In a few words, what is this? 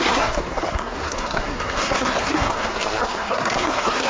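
creek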